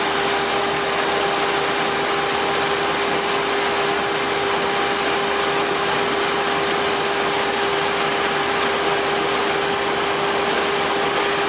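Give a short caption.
Crawler drill rig's power unit running steadily: a constant mechanical drone with an unwavering pitched hum over a hiss, with no change in speed or load.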